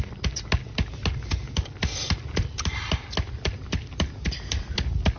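Wood fire crackling under a cooking pot: sharp, irregular pops about four or five a second over a low rumble, with a brief hiss about one and a half seconds in.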